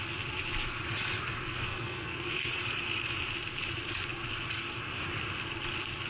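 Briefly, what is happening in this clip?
Mountain bike riding fast along a dirt singletrack: tyres crunching over grit and small stones, with a steady rattle and buzz from the bike and its camera mount and scattered small knocks.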